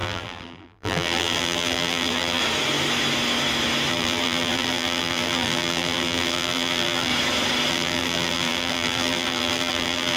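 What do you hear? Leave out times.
Countertop blender motor blending a cooked chilli sauce: a short pulse.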